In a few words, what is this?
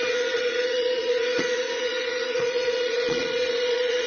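vacuum cleaner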